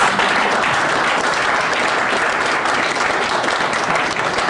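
Audience applauding, starting suddenly and keeping up steadily.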